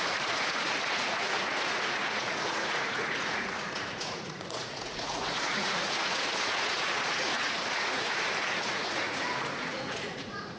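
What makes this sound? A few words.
audience applause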